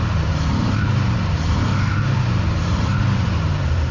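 1968 Jeep Gladiator's straight-six engine running, blipped by hand at the Carter YF carburetor so the revs rise and fall several times. It is running with a slight stumble, a sign of the carburetor's fuel-delivery trouble (a float that sticks and floods the carb).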